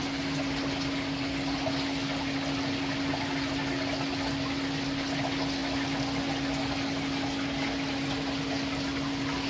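Steady rushing and bubbling of water circulating in a large saltwater aquarium, with a constant steady hum beneath it.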